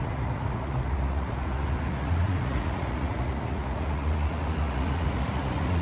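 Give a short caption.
Steady low rumble of urban street traffic, with no single sound standing out.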